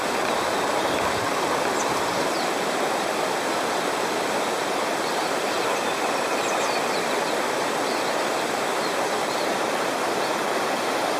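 Steady outdoor ambience: an even rush of noise with a few faint high chirps.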